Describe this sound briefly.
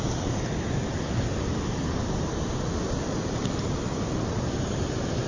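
Steady rush of flowing river current, an even wash of water noise that holds level throughout.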